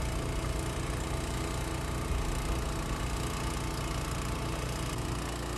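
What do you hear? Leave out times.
Small engine of a Resch walk-behind chain trencher running steadily while its digging chain cuts a trench through soil.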